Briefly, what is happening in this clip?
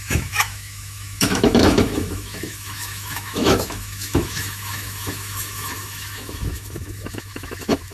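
Irregular light taps, clicks and rustling of things being handled.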